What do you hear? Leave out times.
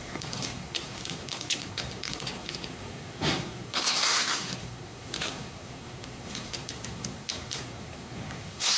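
Toasted sesame seeds sprinkled by hand over an egg-washed pastry pie on a metal pan: many small scattered ticks of seeds landing.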